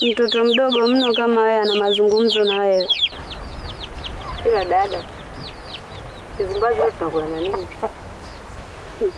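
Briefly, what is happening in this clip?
Chicks peeping in a steady stream of short, high, falling chirps, with a hen clucking now and then.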